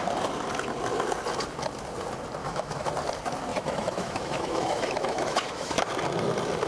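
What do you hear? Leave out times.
Skateboard wheels rolling on concrete paving, with sharp clacks of the board popping and landing.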